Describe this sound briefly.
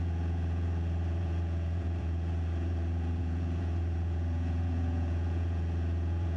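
Cessna 172SP's four-cylinder Lycoming IO-360 engine and propeller at full climb power just after take-off, heard inside the cabin as a steady, unchanging low drone with many overtones.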